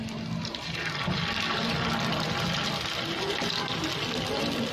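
Spoonfuls of vegetable batter sizzling in shallow hot oil in a frying pan, the sizzle coming up about a second in, with a couple of sharp clinks of metal spoons against the pan.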